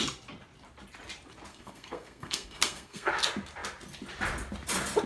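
Excited dogs whimpering and yipping, a run of short uneven cries that gets louder from about halfway through.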